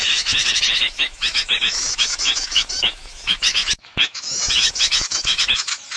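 Lure recording of small birds (suara pikat burung kecil) used to call birds in for trapping: dense, rapid high chirps and twitters from many birds at once. The sound drops out briefly about four seconds in, then resumes.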